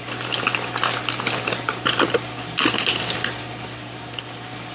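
Lay's potato chip bag crinkling as it is handled, a quick run of crackles and clicks that is loudest two to three seconds in and thins out after that.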